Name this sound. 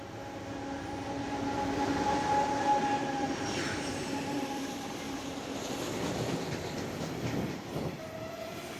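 freight train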